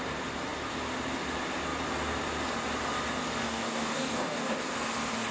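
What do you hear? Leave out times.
Class 166 Networker Turbo diesel multiple unit pulling out of the station, its underfloor diesel engines working under power.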